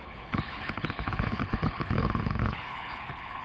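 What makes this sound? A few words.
footsteps in water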